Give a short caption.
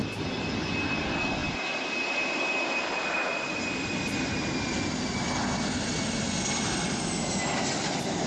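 Jet airliners, a Boeing 737 and a Fokker 100, running on the runway one after another: a steady engine rumble with high turbine whines that glide down in pitch as each aircraft passes.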